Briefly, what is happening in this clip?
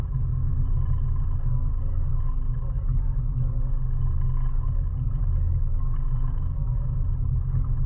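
A 20 hp outboard motor drives a small river cruiser along at steady speed. It makes a constant low drone with a faint steady whine above it.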